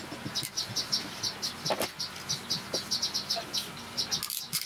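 Ratcheting wire crimper clicking a few times, sharpest about two seconds in, as a connector pin is crimped onto a power wire. Under it, a fast high chirping goes on throughout.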